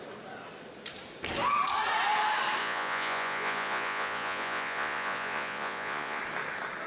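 Kendo bout: a sharp impact about one and a half seconds in, followed at once by a shouted kiai, then a steady din of shouting voices in a large hall; another sharp impact and shout come right at the end.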